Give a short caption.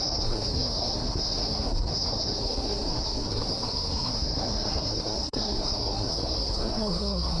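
Steady high-pitched chorus of insects, an unbroken shrill buzz.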